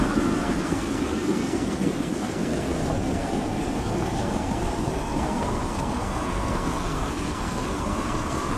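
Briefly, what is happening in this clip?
Howling wind.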